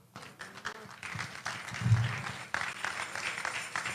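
Audience applause, clapping that starts about a second in and keeps going.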